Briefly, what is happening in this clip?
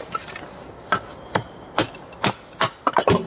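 Dry firewood being broken and chopped.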